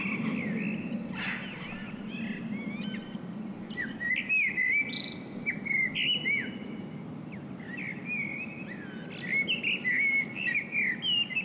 Kortenbos, Den Haag, Nederland - Dawn Chorus
06:00 AM Dawn Chorus. With Jackdaws, Seagulls and a pigeon added to the usual bunch (Blackbird, Robin, Wren etc.).
Zoom H2 internal mics.